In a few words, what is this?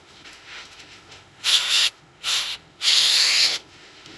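rubbing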